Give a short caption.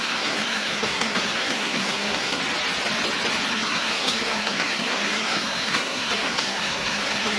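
Heavy rain falling steadily, an even hiss with no breaks or thunder.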